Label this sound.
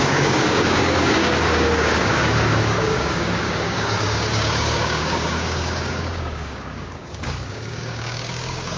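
tractor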